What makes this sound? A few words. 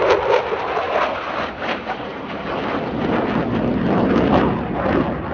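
jet engine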